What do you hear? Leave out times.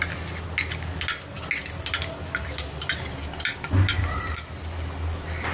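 A metal spoon clinking and scraping against a small steel bowl in quick, irregular taps as mustard paste is scooped out, over a faint low hum.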